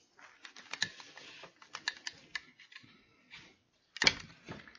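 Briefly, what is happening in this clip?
Light, irregular plastic clicks and rustles as Eyemuffs (clip-on earmuffs on safety glasses) are handled and fitted over the head.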